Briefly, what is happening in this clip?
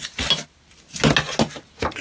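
Hand tools working on an old steel foot pump during disassembly: an adjustable wrench and a screwdriver clinking, scraping and knocking against the rusty metal parts in irregular bursts with short pauses between.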